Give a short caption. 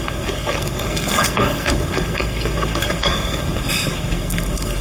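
Metal spoon and fork clinking and scraping on a ceramic plate while cutting a chicken nugget.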